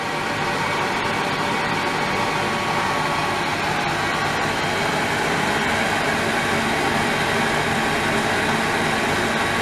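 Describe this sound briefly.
Ultrasonic cleaning tank running, with water churning and a circulation pump motor humming, as a steady dense noise.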